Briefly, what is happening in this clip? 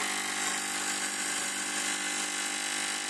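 A stage fog machine's electric fluid pump running: a loud, steady electric buzz with a hiss over it.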